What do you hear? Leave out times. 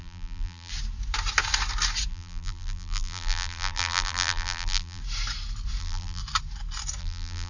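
Rustling and clattering handling noises over a steady low rumble.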